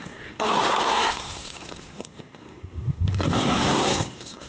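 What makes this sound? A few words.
gravel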